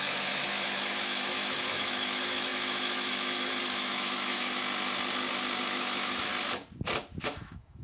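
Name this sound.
power drill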